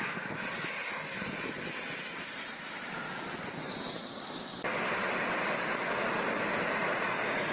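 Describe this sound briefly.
Twin-engine jet airliner passing low overhead.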